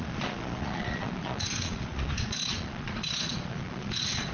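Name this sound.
ratchet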